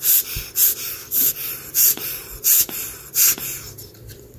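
Short puffs of air blown over an open mechanical wristwatch movement, about six in a row at an even pace of one every two-thirds of a second or so.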